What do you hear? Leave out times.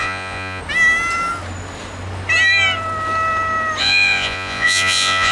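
Stray cats meowing over and over, asking for food.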